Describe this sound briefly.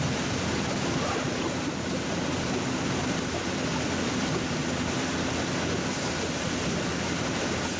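Steady, even hiss of car assembly-line factory noise.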